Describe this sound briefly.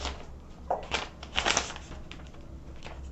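Sheets of paper rustling and crinkling as they are handled and turned, in irregular short crackles, over a low steady hum.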